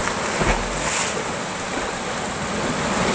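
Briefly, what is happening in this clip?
Big waves breaking and washing over shore rocks: a steady rush of foaming surf, with wind rumbling on the microphone.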